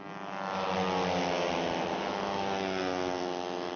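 Four-stroke racing Vespa scooter engine passing close at speed: its note grows loud about a second in, holds, and falls away near the end.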